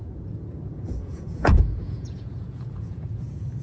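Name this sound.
car door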